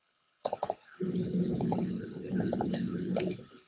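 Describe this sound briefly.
Typing on a computer keyboard as a password is entered.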